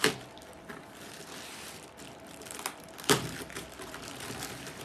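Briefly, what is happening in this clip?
Plastic bubble wrap crinkling and tearing as it is cut open with a knife and pulled back by hand, with a few sharp clicks along the way.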